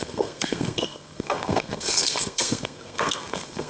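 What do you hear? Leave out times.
Close-miked mukbang eating: lips smacking, sucking and chewing on pieces of patin fish eaten by hand, heard as a scatter of wet clicks and short sucking hisses.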